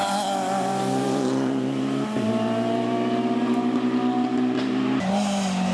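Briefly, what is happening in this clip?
Citroën C2 rally car's engine revving hard on a gravel stage, its pitch climbing and dropping again and again through gear changes and lifts off the throttle, with tyres working on the loose gravel. The sound changes abruptly several times as separate passes follow one another.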